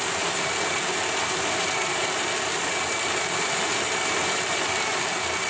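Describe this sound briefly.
Capresso Infinity conical burr grinder's 100-watt motor grinding coffee beans on its extra-coarse setting.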